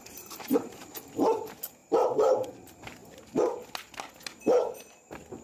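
A dog barking repeatedly, about five or six barks spaced irregularly roughly a second apart.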